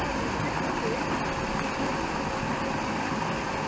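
Steady background noise: an even hiss and low rumble with a faint steady hum, and no distinct sound standing out.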